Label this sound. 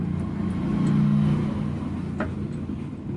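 rumble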